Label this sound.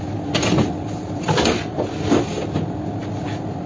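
baking tray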